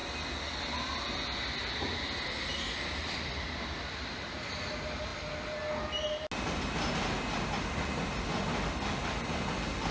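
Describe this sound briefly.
London Underground S-stock electric train at a station platform: steady running noise with faint rising electric whines from the traction equipment.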